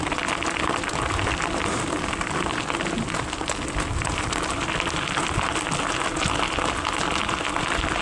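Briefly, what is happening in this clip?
Bicycle tyres rolling over a gravel path: a steady, dense crackle of grit under the wheels.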